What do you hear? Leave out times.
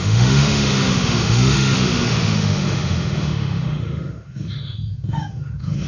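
A motor vehicle engine running.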